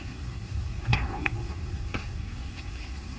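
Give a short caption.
Soybean kofta balls frying in hot oil in a metal kadhai, a steady sizzle, while a steel spoon scrapes and knocks against the pan in scattered sharp clicks.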